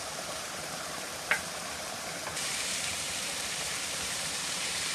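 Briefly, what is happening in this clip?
Chicken pieces frying in a pan over a wood fire: a steady sizzle, broken by two sharp clicks and a few fainter ones.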